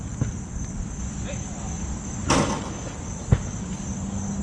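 Steady high buzz of crickets and other insects, with a brief rushing whoosh about halfway through and a sharp click a second later.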